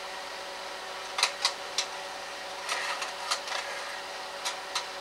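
Slide projector changing slides: a series of sharp clicks and clatters from the slide-change mechanism, over the steady hum of its cooling fan.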